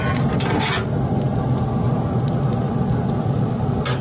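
Metal spatulas scraping and turning onions and mushrooms on a hot cast iron griddle: brief scrapes about half a second in and again near the end, over a steady low rumble.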